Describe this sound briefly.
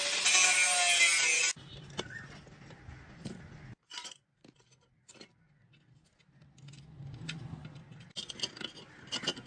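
Angle grinder cutting thin sheet steel.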